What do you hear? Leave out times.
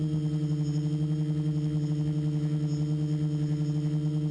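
Quadcopter's electric motors and propellers humming at a steady pitch, loud and close from the camera mounted on the craft, with a fast flutter in loudness.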